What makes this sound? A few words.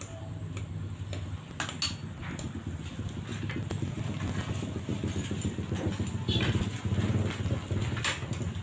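road traffic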